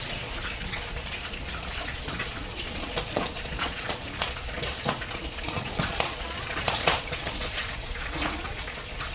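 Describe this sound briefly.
Duck pieces deep-frying in hot oil in a wok: a steady sizzle with scattered sharp crackles and pops, the meat browned and nearly done.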